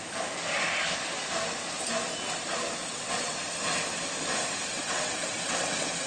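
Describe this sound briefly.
Finnish Hr1 steam locomotive No. 1009 drawing slowly past at low speed, its steam hissing steadily over an even, pulsing beat that grows louder as the engine comes near.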